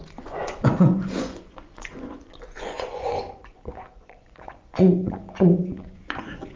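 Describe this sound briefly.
Close-miked eating sounds.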